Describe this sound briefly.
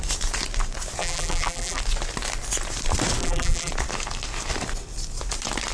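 Pieces of gym chalk crushed and crumbled between the fingers: dense crunching and crackling with sharp snaps now and then.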